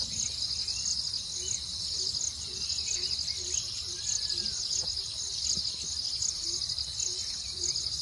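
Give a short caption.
Dense, steady insect chorus, a high pulsing trill, with faint scattered bird chirps and short runs of a low repeated call.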